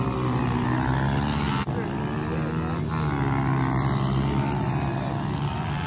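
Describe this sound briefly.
Several pit bikes racing together, their small single-cylinder dirt bike engines revving up and down. The overlapping pitches keep rising and falling as the riders accelerate and back off.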